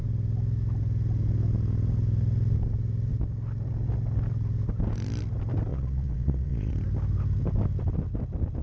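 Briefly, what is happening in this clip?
Yamaha MT-07 Tracer's 689 cc parallel-twin engine running at low speed.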